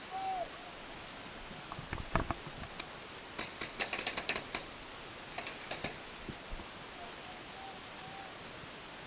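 A rapid burst of paintball gunfire: about eight sharp cracks in just over a second, beginning about three and a half seconds in, with a few fainter cracks a second later. A single dull thump comes shortly before the burst.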